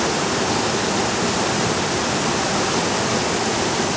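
Shallow mountain river rushing steadily over stones and a small riffle, an even, unbroken water noise.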